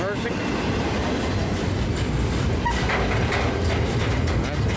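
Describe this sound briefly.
Loaded double-stack intermodal well cars rolling past close by on the upgrade, with steady loud wheel-and-rail noise and clickety-clack from the trucks. A few short, high squeaks come through now and then.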